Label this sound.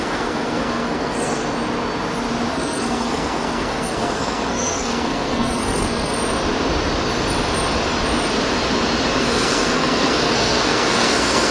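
departure bell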